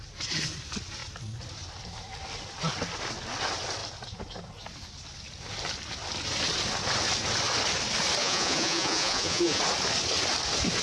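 Dry fallen leaves crunching and rustling underfoot in thick leaf litter. The crackling grows louder and denser from about halfway through, and a voice is briefly heard near the end.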